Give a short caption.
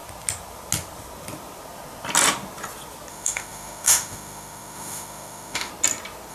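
Plastic K'nex rods and connectors clicking and snapping as they are pushed together by hand.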